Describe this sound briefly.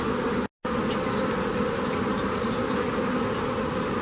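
Steady buzzing drone of flying insects.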